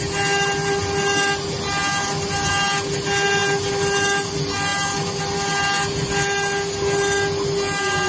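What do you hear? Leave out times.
CNC router spindle running at high speed, its small engraving bit carving a relief into a hardwood block: a steady whine over the cutting noise, the tone breaking in and out as the bit moves through the wood.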